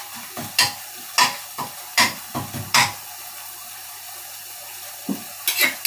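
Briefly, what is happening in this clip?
A metal spoon stirring and scraping curry paste frying in a metal wok.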